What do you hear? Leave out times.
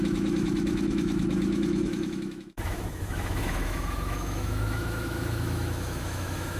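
Suzuki F6A three-cylinder engine idling, first before its refresh with a loud, uneven note.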